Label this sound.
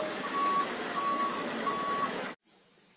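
reversing alarm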